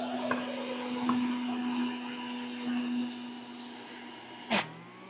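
Breville Juice Fountain Elite centrifugal juicer motor running steadily under load as produce is pushed down the feed chute, with a few light clicks. Near the end there is one loud knock, after which the motor's hum drops in pitch and climbs back.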